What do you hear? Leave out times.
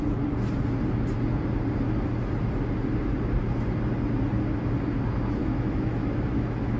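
R62A subway train idling at a station platform, its onboard equipment giving a steady hum made of a few low tones that does not change.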